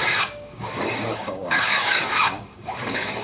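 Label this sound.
hand plane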